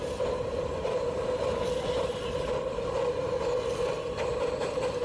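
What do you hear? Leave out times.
Miniature steam train running past on its small-gauge track: a steady high squeal is held throughout.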